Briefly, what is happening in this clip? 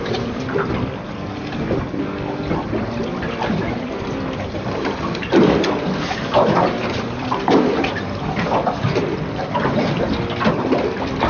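Sea water lapping and slapping against the hull of a drifting boat, a steady wash of small waves.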